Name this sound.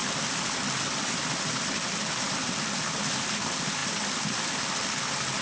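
waterfall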